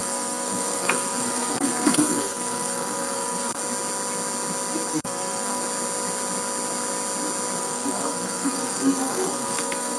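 Steady electrical hum made of several constant tones over a faint hiss, with a few faint brief noises about one and a half seconds in and again near the end.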